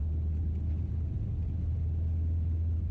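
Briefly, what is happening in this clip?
Airliner cabin noise heard from a window seat while the jet taxis: a loud, steady low rumble.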